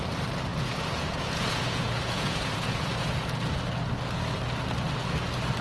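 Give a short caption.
Rain falling on a car, heard from inside the cabin over the steady low hum of the vehicle.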